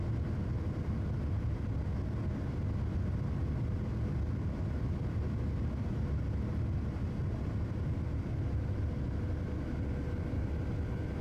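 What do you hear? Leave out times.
Cabin sound of an Orion VII third-generation CNG transit bus: its natural-gas engine idles steadily with a low rumble and a faint steady whine.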